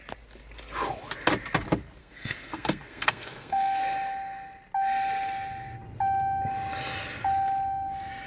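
Inside the cab of a 2015 Ram 1500 EcoDiesel pickup, a few light clicks and key rattles as the ignition is switched on, then the dashboard warning chime sounds four times, each a clear single tone that fades, about a second and a quarter apart, while the glow plugs heat the cold engine before cranking.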